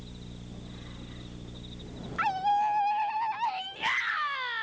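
Horse whinnying about halfway in: a high call held level for over a second, then a second call that falls steadily in pitch.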